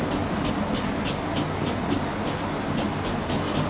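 Felt-tip marker scratching on pattern paper in a quick run of short hatch strokes, about three a second, faint.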